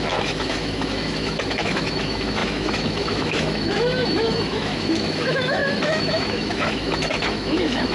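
Steady high-pitched insect drone, with scattered sharp clicks and faint wavering voices.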